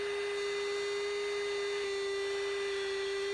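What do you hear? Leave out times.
Steady, loud whine in the Mirage III's cockpit audio: one tone with overtones.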